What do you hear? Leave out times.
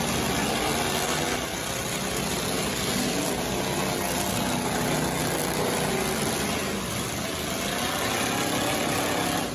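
Engines of several demolition-derby pickup trucks revving and running as they push and ram one another, the pitch rising and falling with the throttle.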